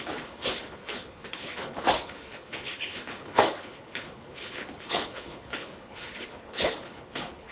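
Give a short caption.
Karate kicks thrown one after another.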